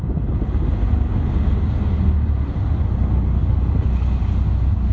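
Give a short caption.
Caterham Seven's engine running at low speed, heard from on board the open car with wind buffeting the microphone.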